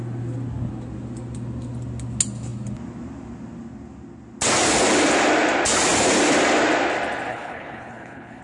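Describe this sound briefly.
Seven single gunshots from a compact 9 mm submachine gun (MP9), fired one at a time at uneven intervals: two close together.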